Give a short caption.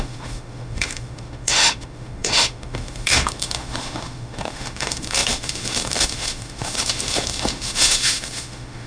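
Plastic shrink-wrap crinkling and tearing as it is worked off a sealed trading-card box, in irregular crackles with a few sharp louder snaps.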